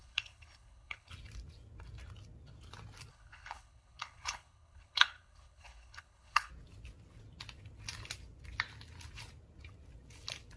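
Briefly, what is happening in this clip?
Slime being squished and worked by hand.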